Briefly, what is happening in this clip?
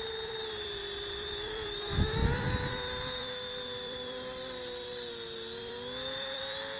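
Electric motors and propellers of a small remote-controlled aircraft, heard from its onboard camera: a steady whine whose pitch wavers up and down.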